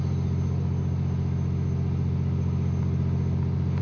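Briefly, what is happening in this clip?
Fishing boat's engine running with a steady low drone.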